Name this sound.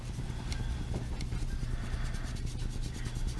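paint brush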